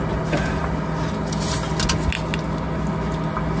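Large channel-lock pliers being fitted around a spin-on fuel filter canister, with a few light metal clicks and taps about halfway through. A steady low hum runs underneath.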